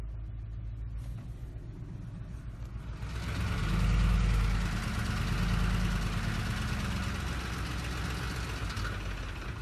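Ford 5.4-litre three-valve V8 running in gear, then brought up under light throttle about three seconds in and held there, louder, with a rattle-type knocking from the cam phasers: phaser oscillation, the phasers jumping around on low, erratic oil pressure once the VCT solenoids unlock them, heard most around 900 to 1200 rpm.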